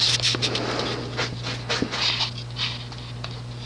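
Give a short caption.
Short bursts of rustling and a few sharp clicks.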